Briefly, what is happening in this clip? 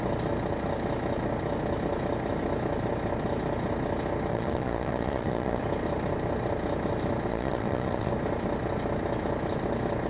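Detroit Diesel Series 60 inline-six diesel of a 2001 MCI D4000 coach running at a steady, unchanging note, heard from inside the bus.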